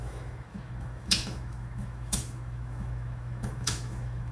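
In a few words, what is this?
piercing tool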